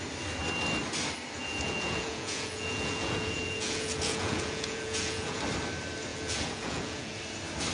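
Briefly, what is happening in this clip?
Bag-making machine running steadily.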